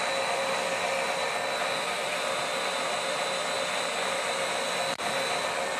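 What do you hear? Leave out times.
Stand mixer motor running steadily to drive a pasta roller attachment as a sheet of pasta dough is fed through, an even hum with a few fixed whining tones.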